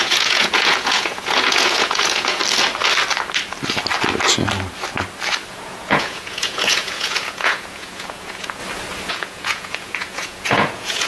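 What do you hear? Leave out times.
Plastic MRE packaging, the ration pouch and flameless ration heater bag, crinkling and rustling in irregular bursts as it is handled.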